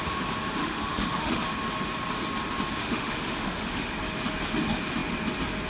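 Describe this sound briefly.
Passenger train running slowly out of the station: a steady rumble of wheels on rails with a faint high whine over it.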